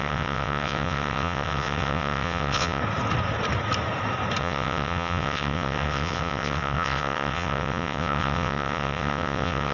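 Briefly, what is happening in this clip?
Steady machinery noise throughout, with scattered light clicks and taps as the terminal screws of an electrical contactor are tightened with a hand tool.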